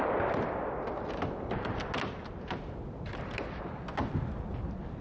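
About a dozen irregular knocks and clicks, the loudest at the very start: footsteps and gear being handled on the floor of a raised shooting tower.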